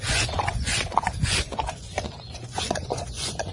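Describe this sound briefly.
Black panther lapping water from a trough close to the microphone.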